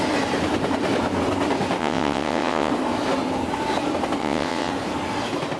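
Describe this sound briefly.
A train running on rails.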